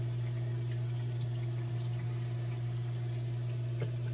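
Manitowoc SMS050A undercounter ice machine running in its freeze cycle: a steady, loud machine hum with water pumping and splashing inside the cabinet. Some of the water is streaming down the back wall instead of spraying where it should.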